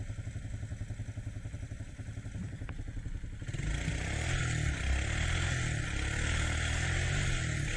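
ATC three-wheeler engine running at low revs, then opened up about a third of the way in, running louder and harder.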